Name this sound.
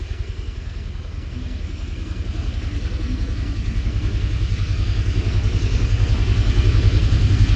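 hum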